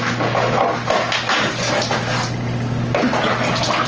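A cardboard box being handled, its flaps and contents moved about: irregular light clacks, scrapes and rustles, over a steady low hum.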